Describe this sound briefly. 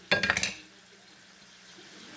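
Wooden spoon knocking and scraping in a nonstick pan of braised pork belly.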